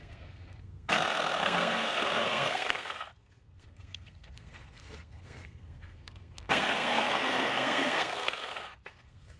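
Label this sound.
chainsaw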